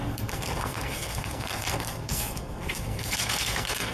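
Clear plastic bags crinkling and rustling as they are handled, with scattered light clicks and crackles, thicker about halfway through and again near the end.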